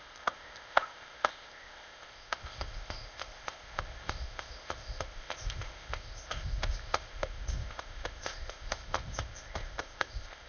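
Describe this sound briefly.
Dry soil being chopped and scraped with a small hand tool as a hole is dug. The strikes are repeated and sharp.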